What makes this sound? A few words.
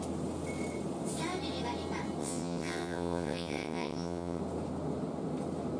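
streetcar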